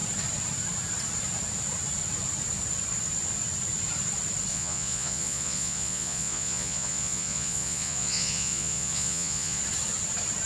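Steady high-pitched insect chorus over a low steady rumble, with a few faint short chirps in the last few seconds and a brief click near the end.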